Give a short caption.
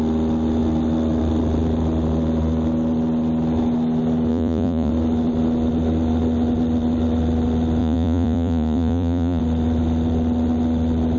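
A small plane's engine running at low power.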